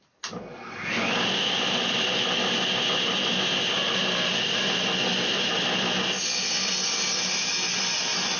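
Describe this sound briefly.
A table saw is switched on with a click and its motor spins up to a steady high whine.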